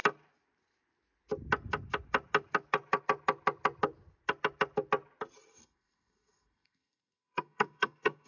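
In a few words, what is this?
pouring grains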